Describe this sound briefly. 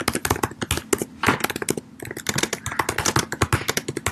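Typing on a computer keyboard.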